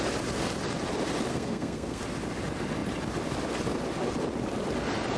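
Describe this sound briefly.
Wind buffeting the microphone over the rush of sea water along a sailboat's hull, with the boat's engine running as a steady low drone underneath while it motor-sails.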